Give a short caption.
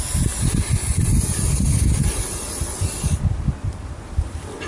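Aerosol spray-paint can hissing in long sprays, broken by a few short pauses, while paint is sprayed onto a wall. A low rumble comes and goes underneath.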